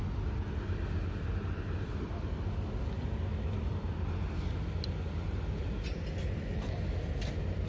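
An engine running at a steady speed, a low even drone, with a few faint light clicks about two-thirds of the way in.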